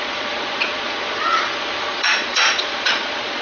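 Tableware clinking during a meal: three sharp clinks in quick succession about two seconds in, as spoons, bowls and plates knock together.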